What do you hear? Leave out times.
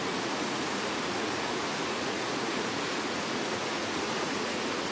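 Alpine mountain torrent rushing and cascading over boulders: loud, steady whitewater noise.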